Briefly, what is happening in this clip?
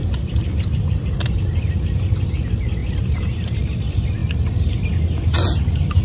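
Outdoor ambience.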